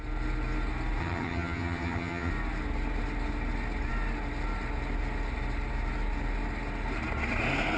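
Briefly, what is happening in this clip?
Class 8 off-road race truck running at racing speed over desert dirt, engine and rough-ground noise heard from on board.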